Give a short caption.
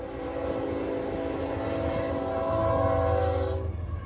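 Freight train cars rolling past on the rails with a clickety-clack.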